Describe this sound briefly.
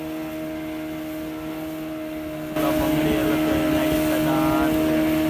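A fishing boat's engine running steadily at one constant pitch.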